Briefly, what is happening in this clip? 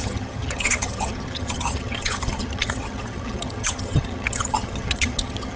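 Close-miked chewing of a mouthful of brisket sandwich: irregular soft mouth clicks throughout over a faint steady hum.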